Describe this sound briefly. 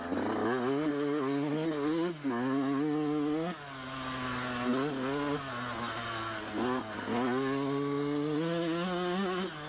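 Yamaha YZ125X's single-cylinder two-stroke engine revving up and down over and over as the rider opens and shuts the throttle through rutted turns. The pitch climbs on each run and falls away quickly when the throttle closes.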